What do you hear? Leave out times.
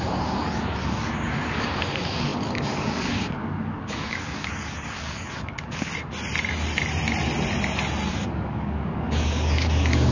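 Aerosol spray-paint can hissing as paint is sprayed onto dried hydrangea heads: long sprays broken by brief pauses.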